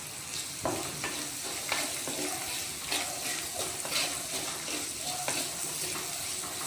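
Shallots, coconut pieces and dried chillies sizzling in coconut oil in a clay pot while a wooden spatula stirs and scrapes them. The spatula strokes come as repeated scrapes and taps over the steady sizzle, starting about half a second in.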